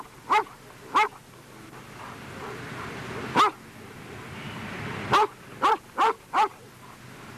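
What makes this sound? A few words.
dog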